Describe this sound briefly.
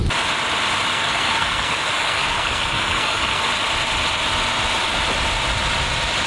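Wind rumbles unevenly on the microphone beside the burning brush.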